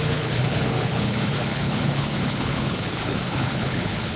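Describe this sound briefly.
Shrimp, yardlong beans and green chilies sizzling in a hot wok: a steady hiss with a low rumble underneath.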